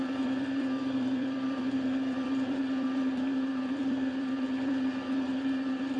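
Vertical slow juicer's electric motor running with a steady low hum as it presses fruit.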